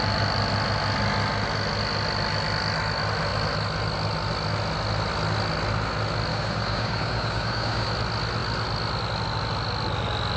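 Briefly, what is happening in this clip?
Diesel tractor engines running hard under heavy load as they strain to pull a loaded sugarcane trolley out of the mud. A steady high whine sits above the engine noise.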